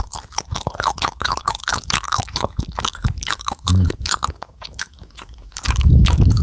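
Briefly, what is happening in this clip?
Close-up chewing of a chocolate-coated jelly candy into a small handheld microphone: a dense run of crisp, crackly clicks throughout.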